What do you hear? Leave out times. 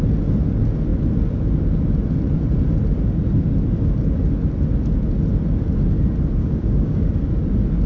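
Ryanair Boeing 737's jet engines and rolling rumble heard from inside the cabin while the airliner moves along the runway; a steady, loud, deep drone with no clear change.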